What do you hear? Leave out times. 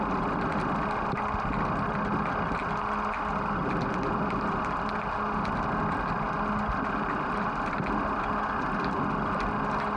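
Steady, muffled underwater noise picked up by a camera held under the water.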